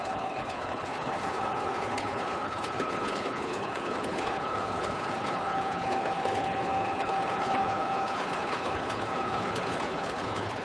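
Lionel O27 model trains running: a steady whine from the locomotive motors and gearing, with wheels clicking and rattling over the tubular track. It gets a little louder partway through as the train nears.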